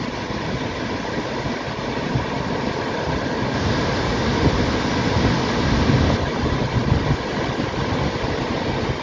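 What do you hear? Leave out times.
Ocean surf breaking and washing onto a sandy beach.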